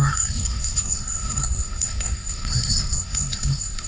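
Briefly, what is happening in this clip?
An insect's steady, high-pitched trill over a continuous low rumble, with faint clicks of leaves and vegetables being handled.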